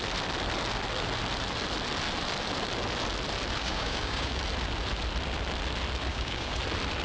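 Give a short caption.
Steady noise of a moving boat: a low engine rumble under a constant hiss of wind and water rushing past.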